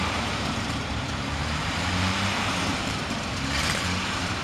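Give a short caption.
Hyster pneumatic-tire roller's engine running as the machine is driven around.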